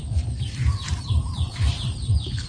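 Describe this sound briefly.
Birds chirping rapidly and without pause, over a steady low rumble.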